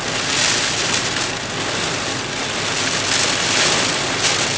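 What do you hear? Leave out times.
Wind-driven heavy rain in an outer band of Hurricane Hanna.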